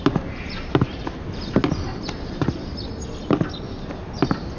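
Slow, evenly spaced footsteps of shoes on a hard floor, about six steps.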